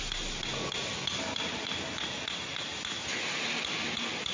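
Repeated hammer blows on the steel piston of a crawler crane's grease-filled track-adjuster cylinder, metal striking metal. The piston is being driven down, forcing old grease out of the cylinder's port.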